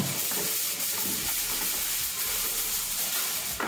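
Aluminium foil rustling and crinkling as a sheet is pulled and handled, a steady hiss.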